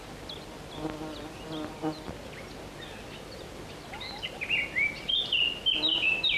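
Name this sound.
songbird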